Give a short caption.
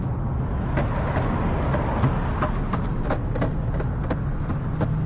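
Longboard wheels rolling on a concrete sidewalk: a steady rumble with frequent sharp clicks as the wheels cross the pavement seams, swelling louder a few times.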